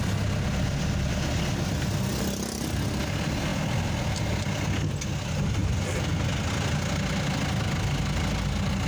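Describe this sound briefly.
Steady low engine rumble and tyre noise heard from inside a moving vehicle on a wet road.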